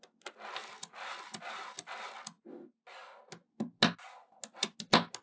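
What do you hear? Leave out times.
Small magnetic balls clicking as they snap together, in quick runs of sharp clicks with softer rattling in between.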